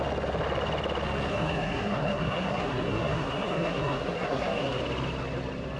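PZL-Świdnik W-3A Sokol twin-turboshaft helicopter running, a steady high turbine whine over the rotor and engine noise, easing off slightly near the end.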